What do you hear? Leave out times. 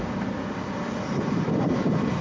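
Car cabin noise while driving slowly: a steady low engine and tyre rumble.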